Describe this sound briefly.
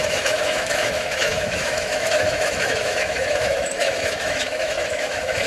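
Horse-drawn disc harrow, trailing a spike-tooth drag harrow on chains, rattling and scraping steadily as its steel discs and teeth are dragged over gravel.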